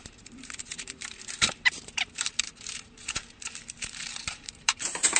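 Utility knife blade scraping and clicking along a steel magnetic tool-holder bar to cut the glued magnets loose, in irregular small clicks and scrapes. About four and a half seconds in it turns to denser rustling and scraping.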